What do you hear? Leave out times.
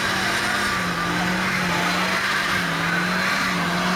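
Car engines revved hard during tyre-smoking burnouts, with the spinning tyres hissing and squealing.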